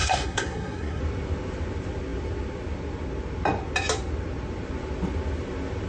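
A kitchen utensil clinking and knocking against dishes: a few short clinks near the start and two more about four seconds in, over a steady low background hum.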